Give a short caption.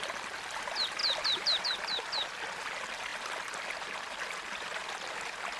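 A stream running steadily.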